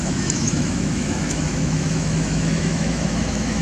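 Steady low rumble of background noise, with a faint steady hum through the middle.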